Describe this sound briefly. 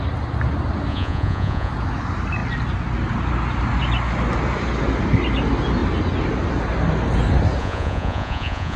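Steady outdoor city background noise with a low rumble, broken by a few faint short chirps now and then.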